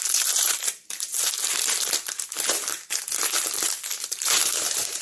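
Clear plastic packaging bag crinkling as it is handled and turned in the hands: a continuous crackle with a short pause about half a second in.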